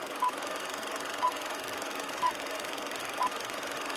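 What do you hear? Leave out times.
Old film-projector clatter, a steady mechanical rattle.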